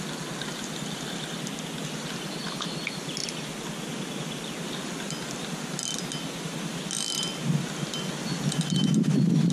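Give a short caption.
Fishing reel's drag ratcheting in several short bursts as a hooked carp pulls line while being played.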